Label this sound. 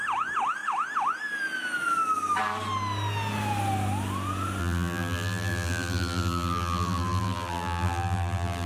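fire truck siren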